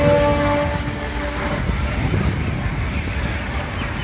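A horn sounds one steady note for about two seconds, over a steady low outdoor rumble.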